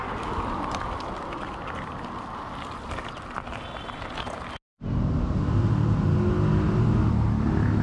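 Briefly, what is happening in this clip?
Mountain bike rolling over a gravel path, heard through a bike-mounted action camera: a steady rush of tyre and wind noise with small crunching clicks.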